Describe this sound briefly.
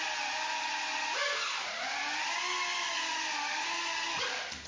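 Small FPV quadcopter's electric motors whining, the pitch rising and falling with the throttle, while it flies on broken propellers.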